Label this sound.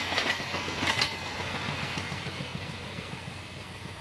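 train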